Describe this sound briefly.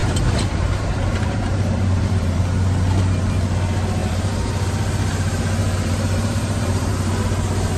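Diesel truck engine, a Cummins 230, running steadily at cruising speed, heard from inside the cab with a strong, even low hum.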